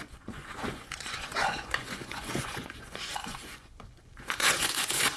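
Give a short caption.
Fabric of a Targus nylon laptop bag rustling and scraping as it is handled, turned over and its pockets opened.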